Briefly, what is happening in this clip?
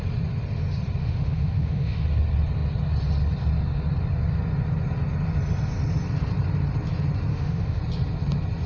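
Steady low rumble of a storm at sea heard aboard a ship: wind and heavy breaking waves.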